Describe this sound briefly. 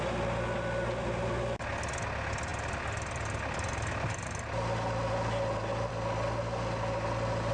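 Diesel engines of a JCB backhoe loader and a Mahindra tractor running steadily.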